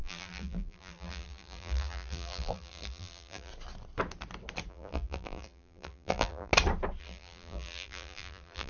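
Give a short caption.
Glossy magazine pages handled close to a microphone.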